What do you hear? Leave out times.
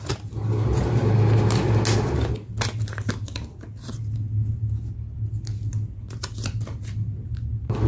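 Paper being handled and torn: irregular crisp rustles and short tearing sounds.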